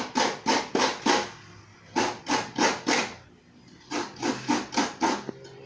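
Coconut half scraped against the serrated blade of a stool-mounted coconut grater (kudkuran), in quick rasping strokes about five a second. The strokes come in three runs with short pauses between.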